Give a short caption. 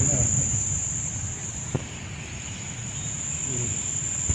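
Insects droning steadily at a high pitch.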